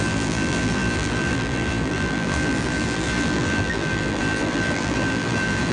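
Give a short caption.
Freight train of covered hopper and tank cars rolling past at a steady pace: a continuous rumble of steel wheels on rail with light clickety-clack. A thin, steady high-pitched tone sounds over it.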